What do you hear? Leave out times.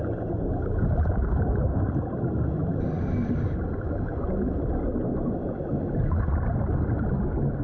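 Underwater recording on a diver's camera.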